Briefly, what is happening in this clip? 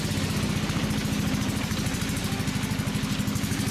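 Small boat's engine running steadily underway, with an even rhythmic pulsing.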